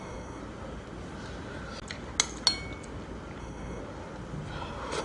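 A metal spoon clinks against a ceramic bowl while eating: two sharp clinks a few tenths of a second apart about two seconds in, the second ringing briefly, then more clinking near the end.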